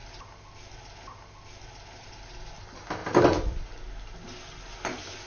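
Chopped onions frying softly in oil in a steel kadai, with a metal slotted spoon scraping and clattering against the pan about three seconds in as ginger-garlic paste is stirred in. A single light click near the end.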